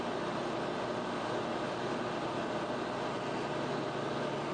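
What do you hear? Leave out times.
Ultralight aircraft engine and propeller running steadily in cruise, heard from inside the cockpit.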